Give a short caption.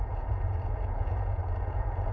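Steady wind rush and road rumble on a handlebar-mounted GoPro Hero 4 as the bicycle rolls along the road, with a few small clicks and rattles from the bike and mount.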